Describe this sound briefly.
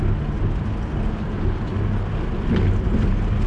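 Steady wind and road rumble from a bicycle in motion, picked up by a camera mounted on the bike. Several sharp knocks come through as the bike rolls over bumps and cracks in the road.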